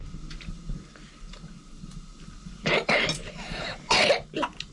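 A person coughing a few times, starting about three seconds in, with the loudest coughs about a second apart.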